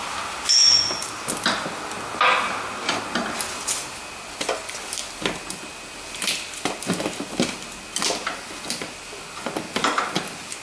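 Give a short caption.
Hand ratchet on a long extension working the nuts on top of a car's upper ball joint: irregular metallic clicks and clinks of the tool.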